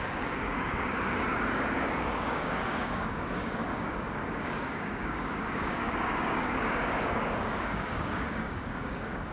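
Road traffic passing on an adjacent road: tyre and engine noise that swells twice, about two seconds in and again past the middle, then eases off.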